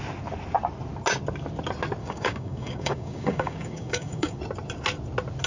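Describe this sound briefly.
Scattered light clinks and clacks of a metal Snow Peak Tramezzino sandwich maker being taken out of its cloth bag and its hinged halves opened and handled.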